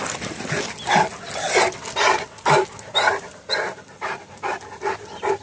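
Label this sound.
dog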